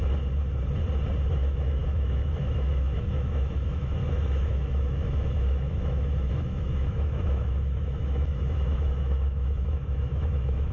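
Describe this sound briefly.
Yamaha YZF-R3's parallel-twin engine running at a steady cruising speed, under heavy wind noise on the camera's microphone. The engine note holds steady with no shifts or revving.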